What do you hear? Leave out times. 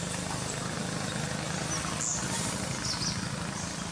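A steady low motor hum.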